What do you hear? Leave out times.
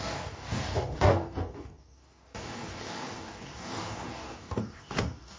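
Irregular knocks, bumps and scraping of hard objects being handled and moved.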